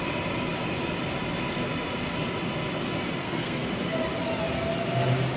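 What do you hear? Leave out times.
Kawasaki-built New York City subway car running through a tunnel: a steady rumble of wheels on rail with thin wheel squeal that slowly shifts in pitch.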